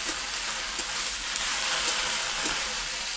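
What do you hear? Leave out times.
Saag (leafy greens) sizzling as they fry in a metal kadai, stirred and scraped with a metal spatula.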